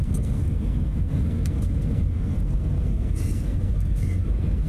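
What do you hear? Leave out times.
Steady low rumble of jet engines and rushing air inside an Airbus A320's cabin during the descent to landing, with a faint steady hum under it.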